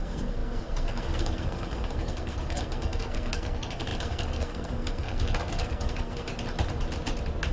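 Typing on a computer keyboard: irregular runs of quick key clicks.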